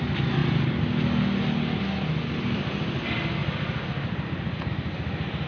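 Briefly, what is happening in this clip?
A motor vehicle engine running steadily with road noise, the low rumble swelling and easing a little.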